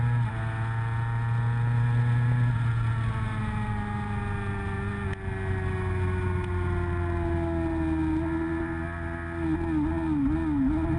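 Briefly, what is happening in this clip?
Racing motorcycle engine heard from on board at speed, under a steady rush of wind.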